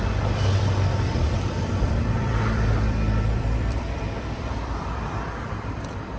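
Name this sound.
freight train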